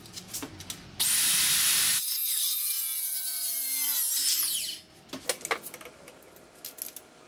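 Cordless circular saw cutting briefly through a pine 2x rafter tail, a short burst of cutting noise about a second in, followed by the saw's motor whine dying away; faint clicks and knocks of handling the saw before and after.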